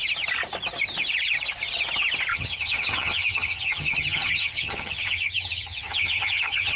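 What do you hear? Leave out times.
A flock of young white broiler chickens peeping continuously, a dense chatter of many quick high chirps, while they feed at a trough.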